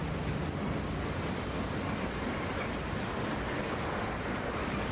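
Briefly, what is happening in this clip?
A diesel locomotive hauling a coal train past.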